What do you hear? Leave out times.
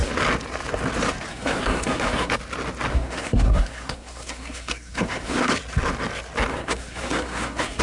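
Wet, soapy sponges dusted with powder being pressed and squeezed by gloved hands: an irregular run of small crackles and squishes.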